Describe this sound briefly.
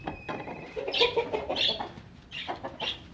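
Golden Misri chickens clucking, a string of short separate calls.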